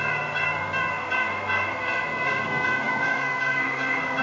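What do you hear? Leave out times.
Railroad crossing warning bell ringing in a rapid, even rhythm while a light rail train runs through the crossing.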